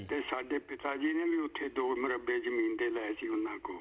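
Speech only: a voice talking continuously, thin and cut off above and below as over a telephone line.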